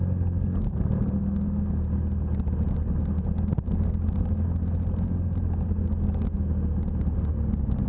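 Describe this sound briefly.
Motorcycle engine running steadily while riding a gravel road, heard from the camera rider's own bike. Its drone shifts pitch a few times with the throttle, with wind on the microphone and a few sharp knocks.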